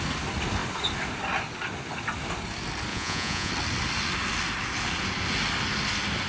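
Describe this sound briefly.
Heavy diesel earthmoving machinery running steadily.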